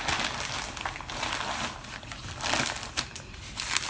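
Plastic-lined fabric shower cap crinkling and rustling in faint, irregular bursts as it is pulled over the hair and adjusted with the hands.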